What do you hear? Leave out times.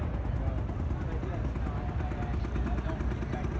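Busy outdoor ambience: many people talking in the background over a steady low rumble of engines, with a few brief louder swells.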